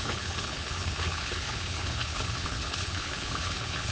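Food in a pan on the stove's lowest setting, gently sizzling with faint scattered crackles: warming rather than frying. A low steady hum sits beneath it.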